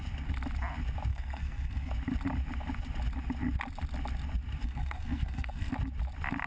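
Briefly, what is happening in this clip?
Wind buffeting the microphone of a boom-mounted action camera, over the rush and hiss of water and spray off a formula windsurf board planing at speed.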